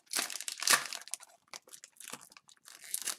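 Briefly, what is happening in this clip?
Foil wrapper of an Upper Deck hockey card pack being torn open and crinkled in a run of crackling bursts.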